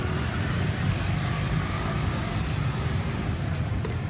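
Steady low rumble of road traffic passing a street-side stall.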